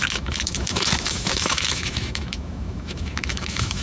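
Crinkly wrapper of a protein bar crackling as it is handled and turned over in the hands, in quick bursts for about two seconds, a short pause, then more crinkling near the end.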